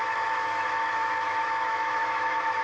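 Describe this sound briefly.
Record CL1 wood lathe running steadily with a teak workpiece spinning in the chuck, its motor and drive giving an even hum with a steady high whine.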